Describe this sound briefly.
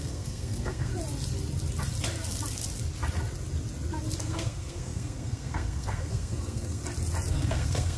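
Steady sizzling with scattered sharp crackles over a low, steady rumble.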